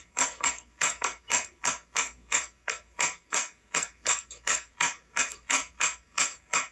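A steady, evenly spaced run of sharp clicks, about three a second.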